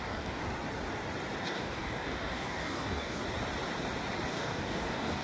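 Ocean surf breaking on a beach, a steady rush of waves with a deep rumble, and a short high gull call about one and a half seconds in.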